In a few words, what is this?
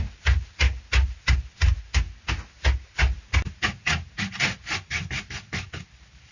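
digging tool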